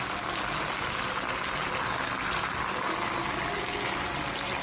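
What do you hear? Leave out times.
Hot vegetable oil sizzling steadily around two whole red snappers frying in a skillet.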